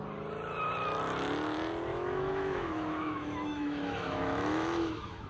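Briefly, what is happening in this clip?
Dodge Charger doing a burnout and donuts: the engine revs up and down hard while the rear tires spin.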